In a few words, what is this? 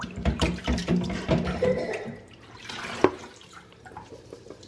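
water splashing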